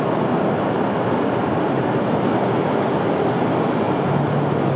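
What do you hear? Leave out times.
Steady, loud rushing noise that stays even throughout.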